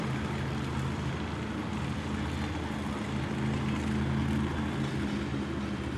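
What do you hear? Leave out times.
Monster truck engines, supercharged V8s, running steadily as the trucks drive slowly around the dirt arena, a deep even engine note with no big revs.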